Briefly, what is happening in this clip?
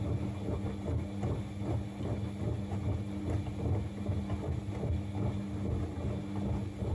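Bosch WFCX 2460 washing machine turning its drum with a wet blanket inside: a steady motor hum under uneven sloshing and soft thumps of water and laundry.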